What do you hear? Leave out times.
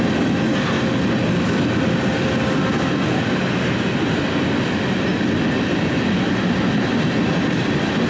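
A string of ballast hopper cars on a freight work train rolling past: a loud, steady rumble and clatter of steel wheels on the rails.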